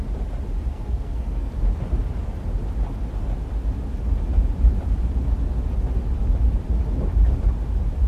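Train-and-rain ambience: a deep, steady rumble of a moving train carriage with rain on the window over it, swelling and easing a little in loudness.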